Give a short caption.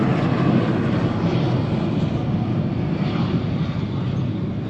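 Military fixed-wing aircraft flying by low.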